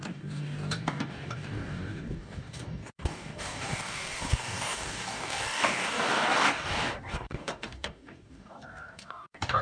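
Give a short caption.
Roof tiling work: clattering and knocking of roof tiles and hand tools on a steel batten frame.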